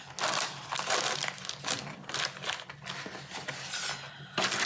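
Clear plastic packaging crinkling in irregular rustling bursts as it is handled, loudest near the end.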